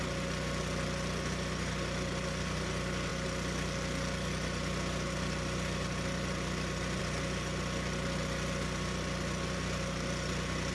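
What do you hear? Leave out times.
Miller Bobcat 250 engine-driven welder running at idle.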